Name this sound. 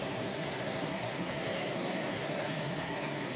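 grinding machine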